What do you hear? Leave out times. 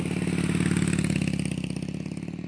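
Motorcycle engine running with a rapid, even pulse.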